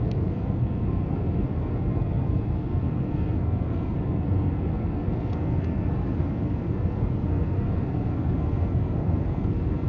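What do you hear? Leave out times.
Steady cabin drone of an Airbus A320-family jet airliner in flight: engine and airflow noise heard from a window seat, a dense low rumble with faint steady whine tones above it.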